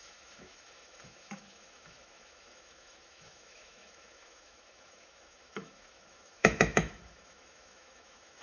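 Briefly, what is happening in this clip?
Vegetables and fermented fish sizzling faintly in a frying pan on low heat, with scattered clicks and knocks of a spatula and utensils.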